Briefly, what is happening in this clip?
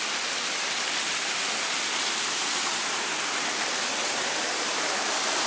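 Water gushing from a large drainage pipe outlet and splashing into a concrete channel below.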